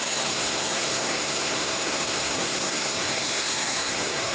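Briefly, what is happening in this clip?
Hardinge T42 CNC lathe running.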